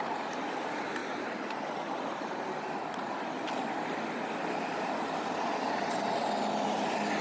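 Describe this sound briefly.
Road traffic on a busy multi-lane city street.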